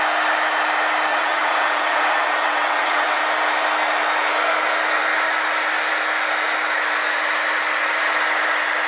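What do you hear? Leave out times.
Embossing heat gun blowing steadily, a continuous rush of hot air with a steady hum under it, as it melts and sets embossing powder.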